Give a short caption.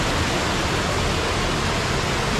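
Steady loud rushing of water, an even hiss with no rhythm.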